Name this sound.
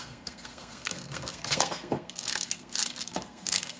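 card packs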